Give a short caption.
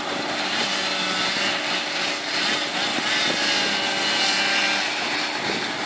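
Engines of heavy tree-removal machinery (mobile crane, excavator and wood chipper) running as a steady drone.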